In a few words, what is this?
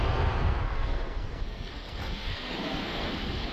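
waves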